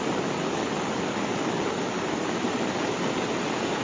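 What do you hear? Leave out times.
Cold lahar floodwater, a volcanic mudflow, rushing down the river channel in a steady, unbroken wash of water noise, with heavy rain falling.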